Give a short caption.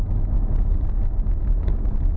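Vehicle driving heard from inside the cab: a loud, steady low engine and exhaust rumble under road noise, with many small rattles and knocks.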